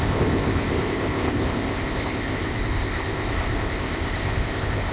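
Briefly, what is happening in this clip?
City bus engines, among them an articulated Mercedes-Benz Citaro, running as the buses manoeuvre.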